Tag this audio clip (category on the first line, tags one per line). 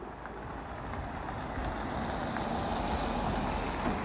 Soundscapes > Urban
bus
transportation
vehicle